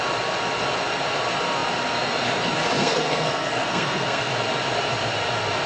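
Steady, even hiss of garage room noise with a faint constant hum, and faint footsteps on a concrete floor.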